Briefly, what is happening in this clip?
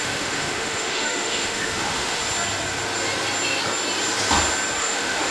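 Canister vacuum cleaner running steadily with a high whine, the wand knocking lightly a few times.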